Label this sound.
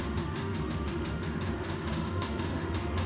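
machine hum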